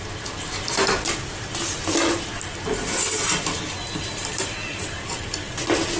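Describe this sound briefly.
Steel wire skimmer clinking and scraping against the frying pan as fried samosas are scooped out of hot oil, in irregular knocks over the faint sizzle of the oil.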